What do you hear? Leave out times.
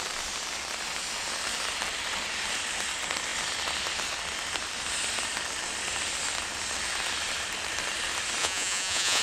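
Steady hiss of rain falling, joined by steam hissing from a standing steam locomotive.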